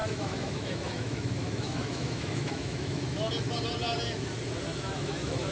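Street ambience: a steady low rumble with people talking indistinctly in the background.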